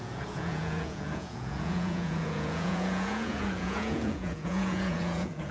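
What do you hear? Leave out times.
Off-road 4x4's engine revving hard under load while climbing a steep dirt slope.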